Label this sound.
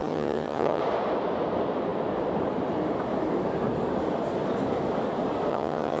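rain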